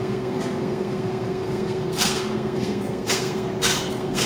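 Coffee-shop background: a steady hum of equipment, with four or five short scraping or rustling noises in the second half.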